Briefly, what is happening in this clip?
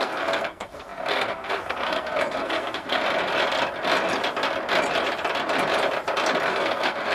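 Semi-trailer landing-gear crank being turned in high-speed gear: the leg gearbox clicks and rattles rapidly as the legs wind down.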